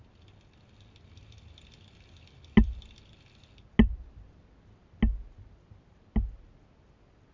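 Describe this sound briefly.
Metal parts of a circular sock knitting machine being handled: scattered light clicks and knocks.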